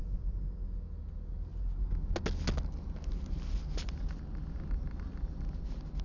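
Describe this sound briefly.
Steady low rumble of a car's engine and tyres heard from inside the cabin while driving.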